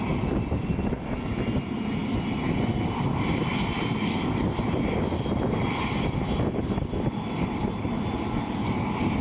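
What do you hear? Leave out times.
Air ambulance engines running loud and close, with whines rising slowly in pitch over the steady roar.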